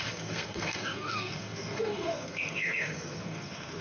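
Steady high-pitched drone of insects, with short bird chirps about a second in and again near three seconds. A single faint click comes about a second in.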